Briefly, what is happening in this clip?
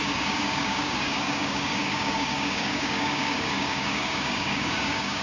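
Sawmill band saw running steadily, a constant motor hum under the hiss of the blade as boards are fed through and cut.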